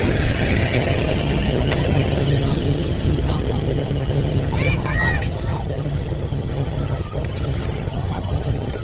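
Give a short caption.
Outdoor ambience of people's voices in the background with traffic.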